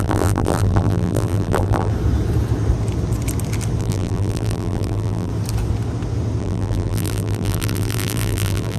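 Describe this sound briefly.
Scattered clicks, knocks and rustles of objects being handled and moved, over a steady low hum.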